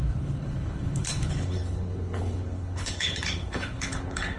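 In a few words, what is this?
hand tools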